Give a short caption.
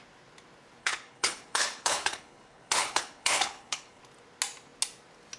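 Irregular clusters of sharp clicks and knocks as a flat-blade screwdriver is forced into the seam of a plastic battery charger case, prying and cracking the plastic, with short pauses between bursts.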